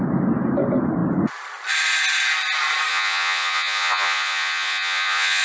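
Benchtop drill press motor running steadily for about four seconds, starting and stopping abruptly, followed by one sharp click.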